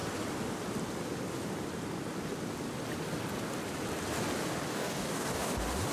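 Sea surf washing against rocks, a steady rushing noise with wind on the microphone, swelling louder about five seconds in with a brief low thump.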